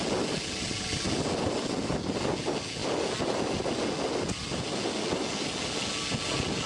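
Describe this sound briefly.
Longline fishing boat's engine and line hauler running with a steady mechanical drone, with wind noise on the microphone.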